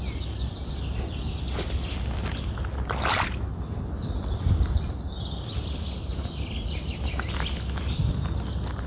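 Mud-caked trainers squelching in wet, sloppy mud as the wearer steps and shifts their feet, with one louder squelch about three seconds in and a few softer ones. Birds call faintly in the background.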